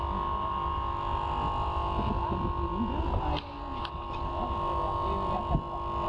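Steady whining hum of a running hydraulic rescue pump powering the extrication tools, with three sharp clicks in the second half.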